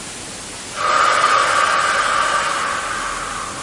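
A woman's long, loud exhale, starting about a second in and lasting about three seconds before fading near the end: Pilates breathing, blowing out on the effort of raising the arms overhead while holding a wide squat.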